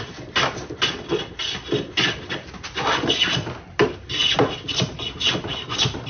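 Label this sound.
hand plane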